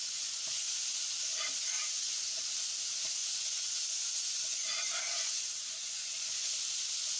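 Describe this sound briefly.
Shredded cabbage and capsicum stir-frying in hot oil in a pan: a steady sizzle, with the spatula scraping and clicking against the pan at irregular moments.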